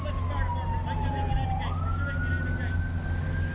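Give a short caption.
Fire truck siren wailing.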